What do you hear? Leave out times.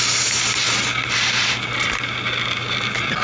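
Handheld sparklers burning.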